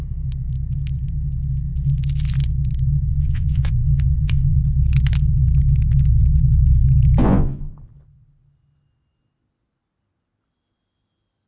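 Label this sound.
sound design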